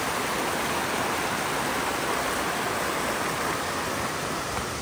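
Small mountain brook running steadily over rocks, a continuous rushing of water.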